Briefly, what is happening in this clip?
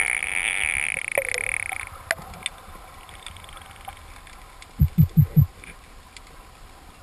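Underwater speargun shot.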